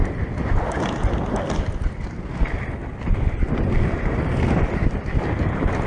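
Inline skate wheels rolling over pavement, a steady rough rumble with scattered clicks and knocks, and wind buffeting the microphone.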